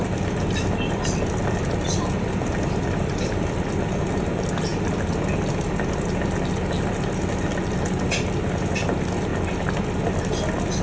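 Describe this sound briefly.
Lidded aluminium pot of carrots simmering on a gas burner: a steady low hiss and hum with faint, scattered bubbling pops.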